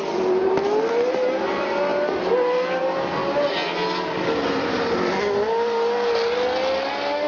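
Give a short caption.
Ford Cosworth DFV 3-litre V8 engines of historic John Player Special Lotus Formula 1 cars running at racing speed on track. The engine note climbs through the gears in quick rising sweeps and drops sharply on downshifts and lifts off the throttle as the cars pass.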